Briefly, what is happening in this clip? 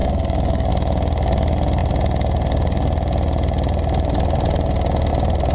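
Helicopter in flight heard from inside the cabin: a loud, steady drone of rotor and engine.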